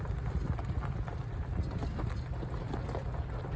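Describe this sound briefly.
Vehicle driving slowly over a rough gravel dirt track: a steady low rumble of the running vehicle and wind on the microphone, with scattered small pops and clicks of gravel under the tyres.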